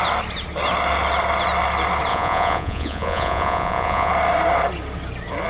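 Wild boar squealing in distress as a tiger grips it by the throat: long, steady screams of about two seconds each, broken by short pauses for breath.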